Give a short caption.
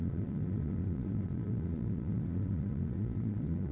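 Steady in-cabin noise of a Boeing 787-9 airliner in flight during descent: a constant low engine and airflow noise, with a faint steady high tone above it.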